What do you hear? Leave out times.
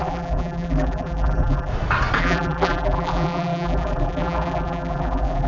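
Yamaha R15 V3's single-cylinder engine running as the motorcycle is ridden slowly, a steady low thrum throughout.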